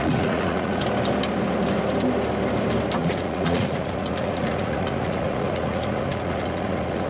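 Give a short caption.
John Deere 5055D tractor's three-cylinder diesel engine running steadily, driving a six-foot heavy-duty rotary tiller.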